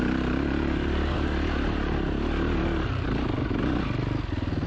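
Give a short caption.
Dirt bike engine running while riding, its pitch rising and falling with the throttle.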